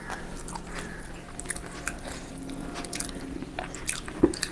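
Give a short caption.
A person eating close to the microphone, chewing and crunching food with many small mouth clicks.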